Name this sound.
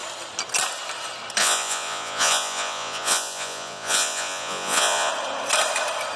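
bearing driver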